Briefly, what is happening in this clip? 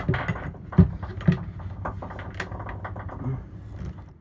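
Metal clinks and knocks at the head of a sailboat's rudder shaft, an adjustable wrench fitted on it, as the new rudder is drawn up into the hull.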